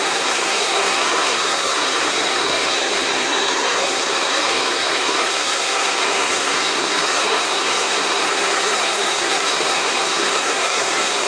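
Small engine of a riding crop sprayer running steadily at constant speed, with a steady high whine over the engine noise.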